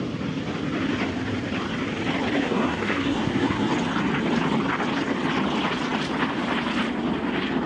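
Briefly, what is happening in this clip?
Rebuilt LMS Royal Scot class 4-6-0 steam locomotive 46115 Scots Guardsman hammering uphill, its exhaust beating fast and hard from the chimney under heavy load.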